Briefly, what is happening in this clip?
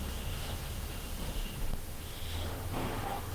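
Salt pouring from a plastic tub into a glass tank of water.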